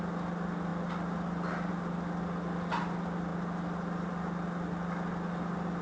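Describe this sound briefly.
A steady low hum with a few faint, light knocks as a wooden block presses silicone sealant into a small mold.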